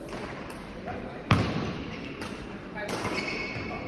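Badminton rally: rackets striking a shuttlecock, a series of sharp cracks that echo in the hall, with one much louder hit about one and a half seconds in.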